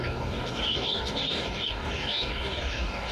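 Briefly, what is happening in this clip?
A mixed aviary flock of budgies, finches, lovebirds and cockatiels chirping continuously.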